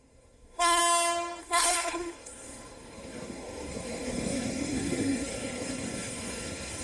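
Electric locomotive horn sounding two blasts about half a second in, the second shorter. Then the Tejas Express passenger train runs past with a steady rumble of wheels on the rails that swells and holds.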